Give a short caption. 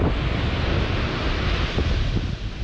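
Ocean surf breaking and washing up the beach, with wind buffeting the microphone in a low rumble.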